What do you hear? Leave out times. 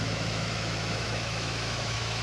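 A 2000 Deines 1800KT zero-turn mower's engine idling steadily.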